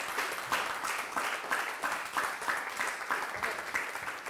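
Audience applauding, the claps falling into a steady beat of about three a second.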